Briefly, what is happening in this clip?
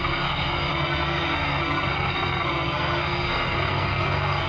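Electric motor and propeller of a Quanum Venture FPV plane, recorded by its onboard camera in flight: a steady whine whose high tones waver slightly up and down with throttle, over a constant low hum and rushing air.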